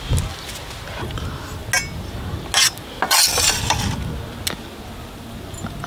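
Steel serving spoon clinking against a steel bowl while fish curry is ladled out: a few sharp clinks and knocks, the loudest cluster around the middle.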